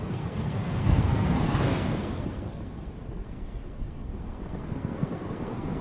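Ocean surf: a wave swells up and breaks about a second in, then the surf washes on more quietly.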